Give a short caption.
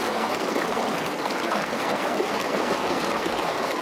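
Steady, even rush of flowing river water, unchanging throughout.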